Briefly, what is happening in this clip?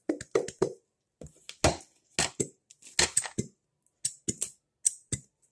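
Slime being squeezed, poked and stretched by hand, giving runs of quick wet clicks and pops in short bursts.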